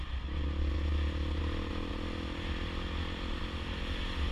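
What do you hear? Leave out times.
Dirt bike engine running under way, the throttle easing off and picking up again several times.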